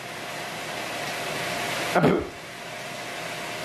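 Steady hiss with a faint hum from food cooking on the kitchen stove, growing slowly louder over the first two seconds. A short bump cuts in about two seconds in.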